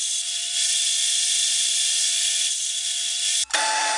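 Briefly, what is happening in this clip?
Wood being worked with tools.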